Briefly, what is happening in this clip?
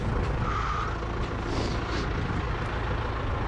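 Farm tractor's diesel engine running steadily at a low, even rumble.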